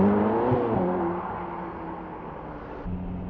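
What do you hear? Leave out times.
Supercar engines in three short takes: a Porsche 918 Spyder's V8 driving off.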